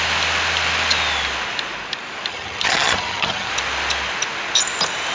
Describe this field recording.
cd drive tries to read a different cd. last attempt to get the data. time to give up for good. the glitchy sounds vary from cd to cd but I have no idea what drives the different behavior of the drive. The cd don't seem to be scratched or anything. One can basically get a whole range of sounds just by switching the cd. this particular one reminds me a bit of Oval's track called Textuell. (roland r-07)